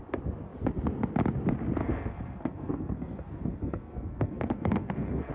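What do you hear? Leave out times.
Aerial fireworks bursting in quick, irregular succession.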